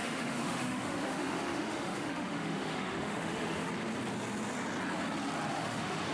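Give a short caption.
A field of hobby stock race cars running hard on a short oval, several engines overlapping, their pitch rising and falling as cars pass.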